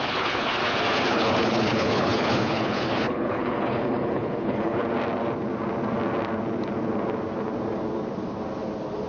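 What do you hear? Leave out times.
Jet noise from a formation of six US Navy Blue Angels F/A-18 Hornets, with General Electric F404 turbofans, flying past overhead as a loud, steady roar.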